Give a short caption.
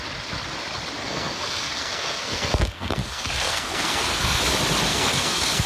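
Wind buffeting the microphone over choppy water.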